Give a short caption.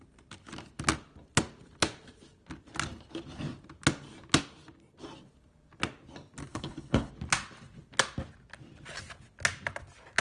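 Plastic snap clips of an HP laptop's keyboard deck clicking into the base as it is pressed shut along the edges: a run of sharp clicks and light knocks at irregular intervals.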